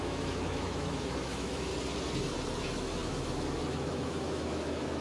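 Remote-control toy excavator's motors and pump whirring steadily as the boom lifts and the bucket curls.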